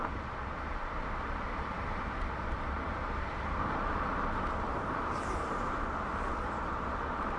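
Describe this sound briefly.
Car driving at highway speed: steady road and tyre noise with a deep rumble, and a faint swish of passing traffic a few times.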